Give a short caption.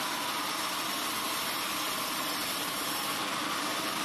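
Band sawmill running, its blade cutting lengthwise through a log with a steady, loud rushing sound.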